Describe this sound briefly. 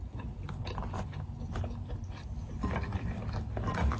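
Eating-close sounds of soft chewing and small clicks.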